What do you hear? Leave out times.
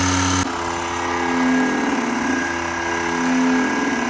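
Home-built generator rig running: a small brushless DC motor spins a permanent-magnet alternator feeding microwave-oven transformers, giving a steady hum and whine that wavers slightly in pitch.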